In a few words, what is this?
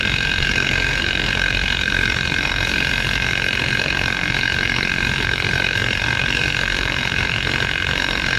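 electric motor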